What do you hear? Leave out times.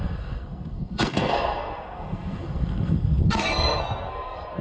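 Three pistol shots, each a sharp crack with a short echoing tail.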